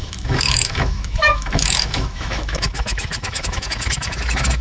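Socket ratchet wrench clicking rapidly, about ten clicks a second, as the rear leaf-spring U-bolt nuts are undone, after a couple of sharp metallic clanks of the tool in the first two seconds.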